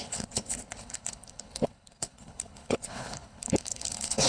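Thin plastic packaging film crackling and tearing as it is peeled off a new phone, in scattered crackles with a louder rip near the end.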